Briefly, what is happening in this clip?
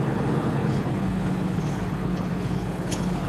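Truck engine running, heard from inside the cab, with two short air-brake hisses.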